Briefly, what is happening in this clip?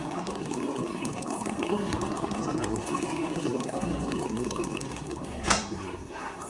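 Hot water running from a countertop hot-water dispenser into a ceramic mug in a thin steady stream, filling it over coffee granules.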